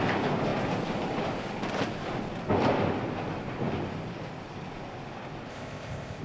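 Heavy machinery rumbling and rattling as it clears burnt debris, with two loud swells about a second and about two seconds in, then easing to a steady rumble.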